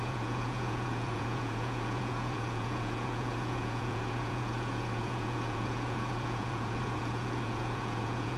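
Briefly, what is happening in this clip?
Air conditioner running steadily: a deep constant hum under an even rush of air, unchanging throughout.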